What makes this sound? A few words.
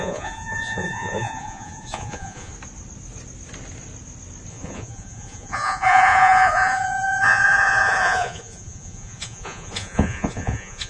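rooster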